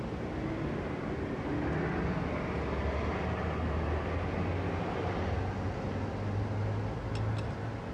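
Motor-vehicle traffic on the street: a low engine hum that swells and rises in pitch through the middle, with a few faint clicks near the end.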